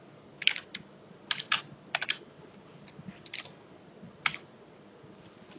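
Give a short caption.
Keystrokes on a computer keyboard, typed in short irregular runs with pauses between them.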